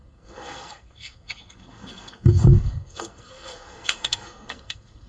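Victorinox Ranger 78 M Grip Swiss Army knife being handled: rustles and a scatter of small sharp clicks from its tools, with one dull thump just before the middle.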